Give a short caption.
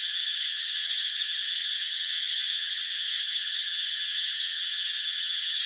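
Steady, unbroken chorus of insects, a high even drone.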